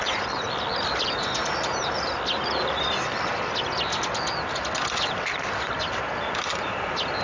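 Small songbirds chirping and twittering over a steady background hiss of distant noise, with two sharp ticks a little past the middle.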